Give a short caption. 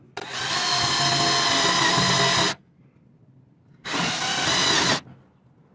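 Cordless drill with a spade bit boring a counterbore into a wooden board edge, running in three bursts.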